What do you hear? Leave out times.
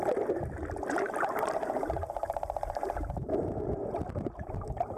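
Muffled underwater noise of water moving around a submerged camera: a steady rush with irregular low thumps.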